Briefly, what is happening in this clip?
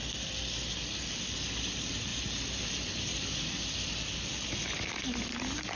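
Burger patty sizzling steadily in an open mini waffle maker.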